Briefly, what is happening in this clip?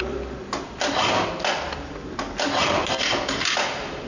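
Juki DDL-8700 single-needle lockstitch industrial sewing machine stitching in about four short runs of rapid needle ticking, with sharp clicks between the runs.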